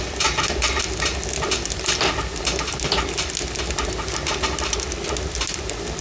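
Wood fire crackling faintly inside a closed wood stove: scattered sharp pops and ticks, one louder pop about two seconds in, over a low steady hum.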